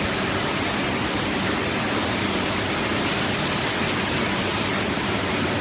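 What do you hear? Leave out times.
Steady, even rush of air noise from a quick-freezing tunnel's fans and refrigeration machinery running.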